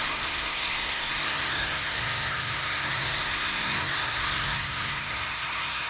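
DeWalt cordless drill running steadily with a foam polishing pad spinning against a plastic headlight lens, a constant high whine as the headlight restoration compound is worked in with multiple passes.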